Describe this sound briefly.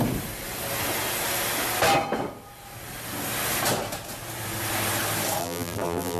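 Wravor band sawmill line and its conveyors running.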